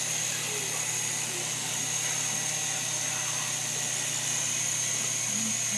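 Tiny electric RC helicopter in flight: a steady high-pitched motor whine over the hiss of its spinning rotors.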